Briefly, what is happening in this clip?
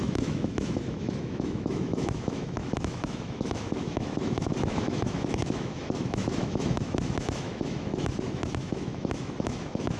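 Laurasse V firework compact (cake) firing a continuous volley.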